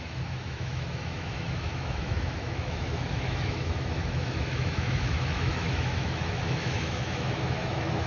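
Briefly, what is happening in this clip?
Twin turboprop engines of an ATR 72 running as the aircraft taxis, giving a steady low propeller drone under a broad hiss.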